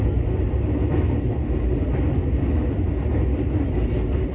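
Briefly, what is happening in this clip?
Electric commuter train heard from inside the cab end, running at reduced speed on elevated track: a steady rumble of wheels on rail, with an occasional click from the track.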